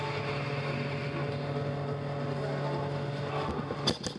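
A steady low machine-like hum with overtones, which fades out about three and a half seconds in; a few sharp snaps follow near the end.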